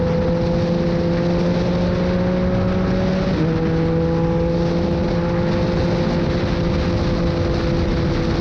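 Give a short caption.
Yamaha MT-09's inline three-cylinder engine running at a steady cruise, heard over heavy wind rush.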